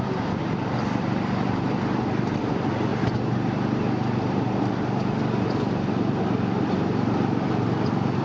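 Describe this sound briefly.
Miniature passenger train running, heard from aboard: a steady low rumble of the train moving along the track, with a steady hum underneath.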